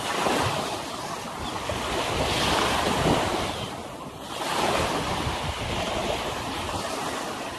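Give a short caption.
Small waves lapping and washing up on a sandy shore.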